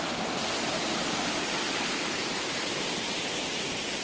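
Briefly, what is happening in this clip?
Waterfall rushing.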